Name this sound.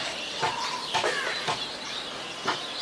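cooking pot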